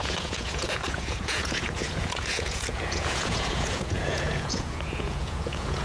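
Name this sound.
horse hooves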